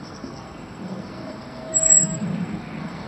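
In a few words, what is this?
blackbird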